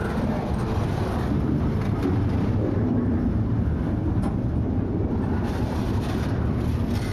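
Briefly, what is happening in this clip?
Loaded log flatcars of a long freight train rolling past at close range: steel wheels rumbling and clacking over the rail joints without a break, with now and then a faint high wheel squeal.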